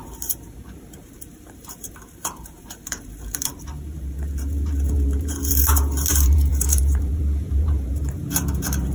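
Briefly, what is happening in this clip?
Congo African grey parrot chewing a wooden perch with her beak: sharp, irregular crackling bites and wood splintering, coming in clusters.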